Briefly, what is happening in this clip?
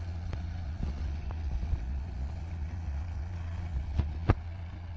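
Diesel shunting locomotive's engine running steadily as it moves along the track hauling a steam locomotive tender.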